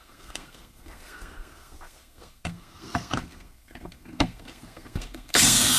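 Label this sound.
cordless drill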